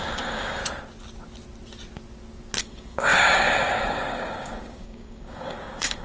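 Scissors snipping small diodes off their paper tape strip: a few sharp snips, one about two and a half seconds in and two near the end, the last the loudest, between soft rustles of the tape.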